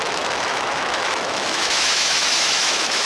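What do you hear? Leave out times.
Wind rushing over the microphone of a camera on a moving motorcycle.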